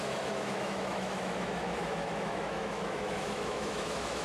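Freight cars, mostly covered hoppers, rolling slowly past on the rails during yard switching, over a steady low engine drone.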